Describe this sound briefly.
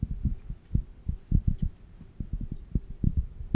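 A string of irregular, dull low thumps and bumps, many in quick uneven succession, with no speech.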